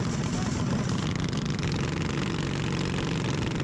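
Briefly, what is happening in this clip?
Predator 212 single-cylinder kart engine running at a steady, moderate speed with no revving, the kart rolling at caution pace on the dirt track.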